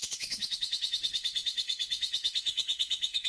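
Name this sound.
lovebird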